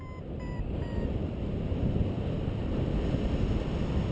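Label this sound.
variometer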